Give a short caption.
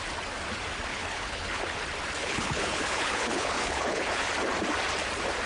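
Creek water rushing steadily.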